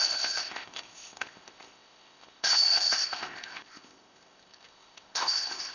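Disc golf discs hitting the hanging chains of a DISCatcher basket three times, about two and a half seconds apart. Each hit is a sudden jangle of metal chains that rings and fades over about a second.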